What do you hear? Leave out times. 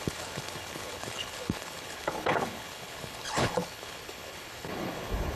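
Light rain in woodland.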